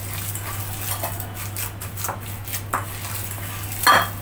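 Boiled potatoes being mashed and squeezed by hand in a steel bowl: a run of soft, faint squishing sounds, with one sharp clink of the steel bowl about four seconds in.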